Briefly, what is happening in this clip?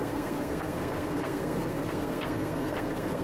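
A vehicle running steadily: a constant low rumble with a steady hum and a few faint clicks here and there.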